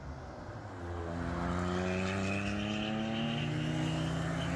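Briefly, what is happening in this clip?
Race cars accelerating past on a circuit, their engine notes climbing in steps with quick upshifts.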